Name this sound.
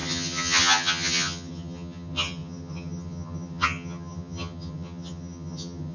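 foil, chewing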